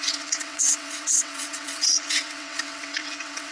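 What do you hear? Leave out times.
Small plastic parts of a VeryPuzzle C103-M5 twisty-puzzle kit clicking and tapping as they are handled and fitted together during assembly.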